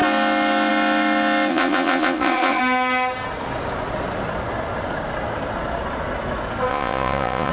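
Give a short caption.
Lorry air horns sounding from trucks passing in a convoy, over the running of heavy diesel engines.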